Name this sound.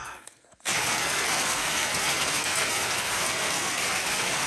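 rain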